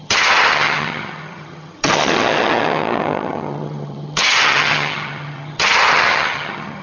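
Four rifle shots, one to two and a half seconds apart, each a sharp crack with a long echoing tail.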